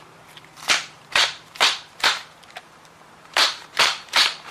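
A dirty cabin air filter being banged against concrete pavers to knock leaves and debris out of its pleats: two runs of four sharp knocks, about two a second, with a pause between.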